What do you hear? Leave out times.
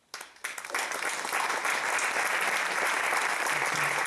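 Audience applauding.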